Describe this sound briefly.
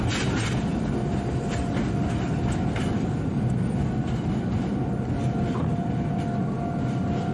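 Meitetsu electric train running on the rails, with wheel rumble and sharp clacks as the wheels cross rail joints and points.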